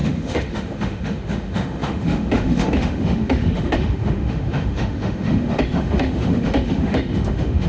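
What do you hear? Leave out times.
BR Standard Class 5 steam locomotive 73156 passing under steam with a steady, rapid chuff of exhaust beats.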